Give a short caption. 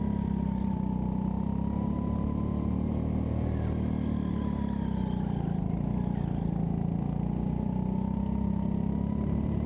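Go-kart running at speed, heard from on board: its motor runs without a break, the pitch dipping and rising again as it slows for corners and speeds up.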